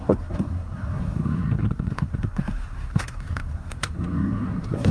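Scattered small clicks and knocks of handling over a steady low hum in a car cabin.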